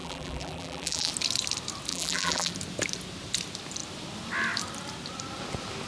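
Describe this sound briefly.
Water forced out through the nose during mouth-to-nostril jal neti, splashing and dripping onto leaves and a plant pot in irregular small crackles.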